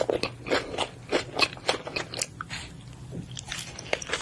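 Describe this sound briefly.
Close-miked eating: a burger with lettuce and tomato and crispy fried nuggets being bitten and chewed, crunchy crackling bites in irregular clusters with wetter chewing between them.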